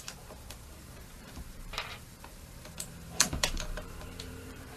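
Sharp plastic clicks of mechanical keyboard switches being pulled out of a desoldered keyboard PCB with a switch puller: a handful of separate clicks, the loudest cluster about three and a half seconds in, over a low steady hum.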